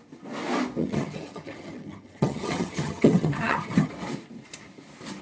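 A knife cutting into a cardboard box to make a hole: rough scraping and tearing strokes, the loudest starting sharply about halfway through.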